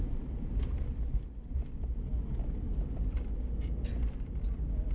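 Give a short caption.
Jet airliner landing, heard from inside the cabin: a loud, steady rumble of engines, airflow and wheels.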